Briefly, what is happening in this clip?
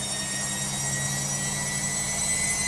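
Logik front-loading washing machine spinning up: a motor whine that rises slowly and steadily in pitch and grows a little louder as the drum gathers speed, over a steady low hum.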